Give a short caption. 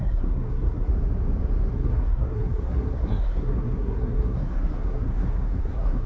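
Steady low rumble of a car driving: engine, tyre and wind noise.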